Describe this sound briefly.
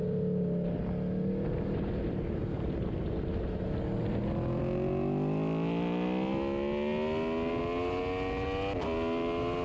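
Yamaha MT-10 SP's crossplane inline-four engine under hard acceleration.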